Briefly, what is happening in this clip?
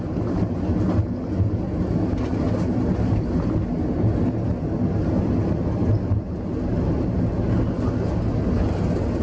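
Airbus A330 cabin noise while the airliner taxis after landing: a steady low rumble of the engines and wheels with a constant low hum.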